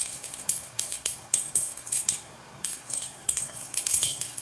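Thin black rod scraping and ticking against the inside of a metal GBL airsoft cylinder as oil is worked into the bore: an irregular run of light, sharp metallic scrapes and clicks, several a second.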